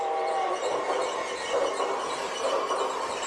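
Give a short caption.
Battery-operated G-scale toy train running past on its track: a steady mechanical running noise with scattered clicks.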